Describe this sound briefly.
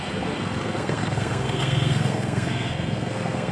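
Steady rushing noise of a gas welding torch flame, heavy in the low end, as it welds the underside of a motorcycle.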